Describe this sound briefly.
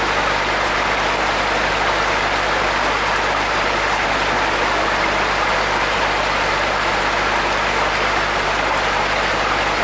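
Steady rush of a bush creek running below, an even water noise with no distinct events.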